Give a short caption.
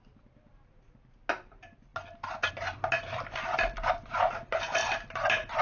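Steel spoon stirring and scraping a thick marinade in a stainless-steel bowl, with quick repeated clinks of spoon against the bowl.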